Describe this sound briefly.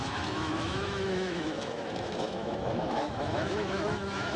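A pack of 125cc two-stroke motocross bikes racing, many engines revving together with pitches rising and falling.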